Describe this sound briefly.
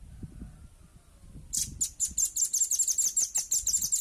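Velvet-fronted nuthatch calling.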